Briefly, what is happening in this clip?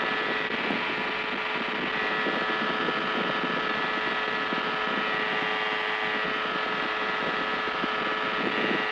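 FlightStar ultralight's engine and propeller running at a steady high power through the takeoff roll and climb-out, an even drone that holds one pitch.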